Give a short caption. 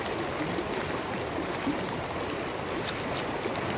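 Soft, steady rush of running water with faint scattered drips.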